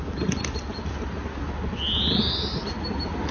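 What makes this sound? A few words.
cat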